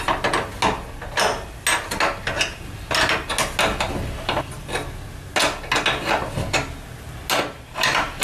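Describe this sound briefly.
Ratchet wrench clicking in short runs as a nut is tightened on a carriage bolt holding the axle bracket to a wooden wheelbarrow handle.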